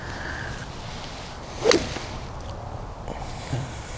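A golf iron striking a ball on a full swing: a brief swish, then one sharp crack about two seconds in.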